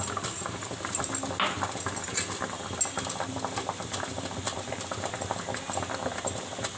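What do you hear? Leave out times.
Water boiling hard in a steel kadai around a steel tiffin tin, with a steady bubbling crackle. Scattered sharp clinks and scrapes of a spoon against the steel come as semolina batter is spread in the tin for steaming.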